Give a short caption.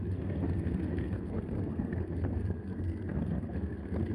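Steady wind buffeting the microphone of a camera mounted on a moving mountain bike, over the continuous crunch and rattle of knobby tyres rolling on a gravel road.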